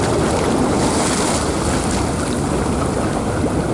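Wind buffeting the microphone over choppy sea water, a steady low rumble with the wash of waves, and a brief hiss about a second in.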